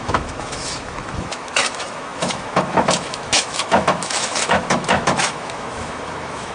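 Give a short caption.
Irregular sharp clicks and knocks of handling around a car's front end.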